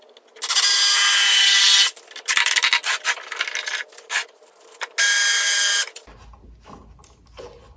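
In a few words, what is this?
cordless drill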